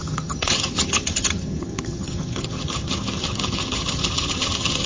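Red plastic lid clattering on a laminate floor as an Indian ringneck parakeet knocks it about with its beak: a sharp click about half a second in, a short run of clicks, then a long run of fast light ticks as the lid rolls and rattles on its rim.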